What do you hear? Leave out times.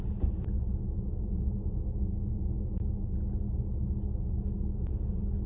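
Steady low rumble of a car's idling engine, heard from inside the cabin of the parked car.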